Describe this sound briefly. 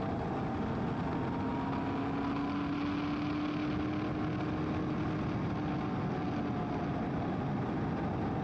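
Kawasaki Versys 1000's inline-four engine running under way, its pitch slowly rising and falling with the throttle, over a steady rush of wind and road noise.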